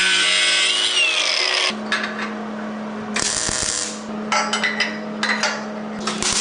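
Angle grinder cutting steel, its wheel winding down about two seconds in, followed by several short bursts of grinding on steel.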